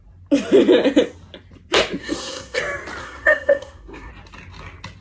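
Young women laughing in short bursts, with a single sharp smack about two seconds in.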